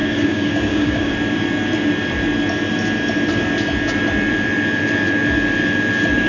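Steady machine hum with a constant high whine, unchanging throughout, with a few faint clicks.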